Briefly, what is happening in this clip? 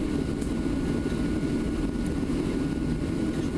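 Steady cabin noise of a Boeing 737-800 taxiing, its CFM56-7B jet engines running near idle, heard from inside the cabin. A faint high whine sits steadily over the low hum.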